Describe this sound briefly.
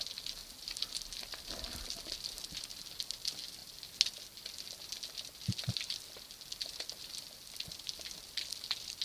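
Underwater ambience of a Mediterranean rocky reef: a continuous dense crackle of tiny snaps, typical of snapping shrimp.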